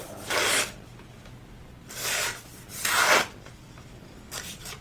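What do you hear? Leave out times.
Phone book paper being sliced by the 14C28N steel drop-point blade of a Kershaw Lucha balisong: about ten short slicing strokes with pauses between them.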